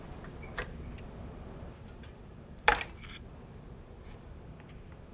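Hands handling parts on a riding mower engine: a light click about half a second in and one sharper clack about two and a half seconds in, over a low steady background noise.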